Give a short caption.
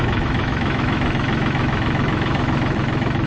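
Compact tractor engine running steadily as the tractor drives forward, with a constant low hum.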